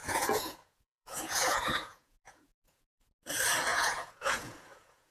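Rice vermicelli being tossed and stirred in a non-stick wok with a silicone spatula and a wooden spatula: about four short bursts of scraping and rustling, with a sharp click where a spatula knocks the pan.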